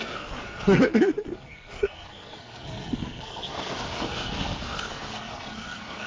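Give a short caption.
Electric RC short-course trucks driving on dirt: a steady motor whine and tyre noise.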